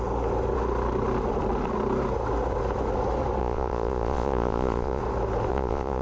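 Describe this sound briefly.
Yamaha WR250 dirt bike's engine running at a steady pitch and level, over a constant low rumble.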